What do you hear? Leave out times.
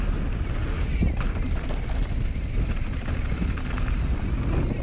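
Mountain bike riding fast down a dirt trail: a steady rumble of wind on the microphone and tyres rolling on packed dirt, with scattered short knocks and rattles from the bike over bumps and landings.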